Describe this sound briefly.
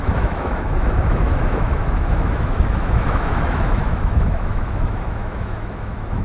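Wind buffeting the microphone: a steady, gusting rumble with no other clear event.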